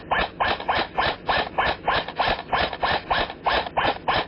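Rhythmic rubbing or scraping close to the microphone, about three strokes a second, each stroke short and evenly spaced.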